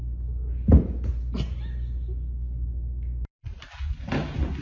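Two thumps, a sharp one about a second in and a lighter one about half a second later, over a steady low hum; after a brief dropout a rougher hiss of background noise takes over.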